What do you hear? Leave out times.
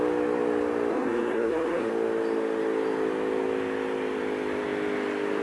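E57 electromechanical air-raid siren winding down.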